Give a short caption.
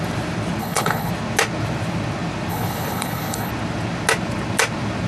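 Sharp clicks from a small piezo buzzer element glued to a plastic condiment-cup resonator, as it is tapped and its electrode is shorted with a wire: about seven loud clicks and a few faint ones, irregularly spaced in small clusters.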